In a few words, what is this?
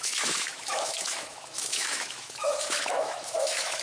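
dog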